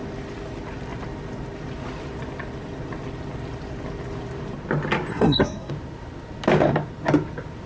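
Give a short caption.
Induction hob humming steadily under a cast-iron pot.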